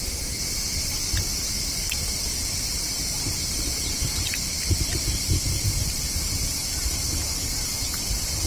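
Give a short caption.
Insects chirring steadily, a continuous high hiss with a thin steady tone beneath it, over a low uneven rumble.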